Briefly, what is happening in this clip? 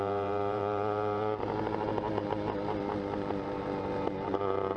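80cc two-stroke motorized-bicycle engine running under way through a snapped exhaust. Its note climbs slowly.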